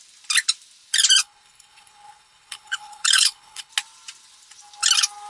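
Short, crisp scrapes at a dinner table, six or so spread out: a mandarin's peel being torn off by hand, then a metal fork scraping and squeaking on a ceramic plate.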